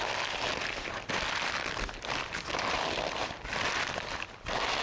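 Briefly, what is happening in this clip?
Clear plastic sheeting being crumpled and rustled.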